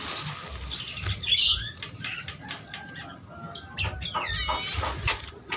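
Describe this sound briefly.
Javan mynas giving harsh, scratchy calls and wing flutters in several short bursts.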